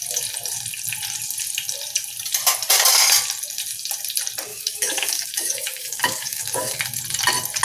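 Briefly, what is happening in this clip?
Curry leaves sizzling and crackling in hot ghee in an aluminium pressure cooker.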